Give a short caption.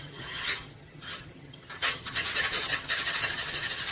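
Pencil scratching on drawing paper in back-and-forth shading strokes, faint.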